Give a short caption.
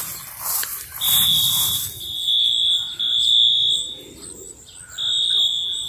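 School fire alarm sounding.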